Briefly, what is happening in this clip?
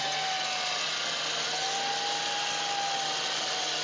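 A power cutter cutting through the steel body of an overturned railway coach: a loud, steady grinding noise.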